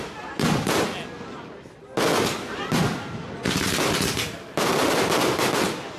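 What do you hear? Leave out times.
Fireworks display.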